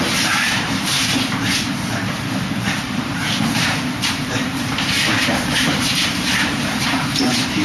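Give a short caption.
Irregular sharp slaps and knocks of forearms and hands meeting as two Wing Chun practitioners strike and block at close range, over rustling clothes and heavy breathing.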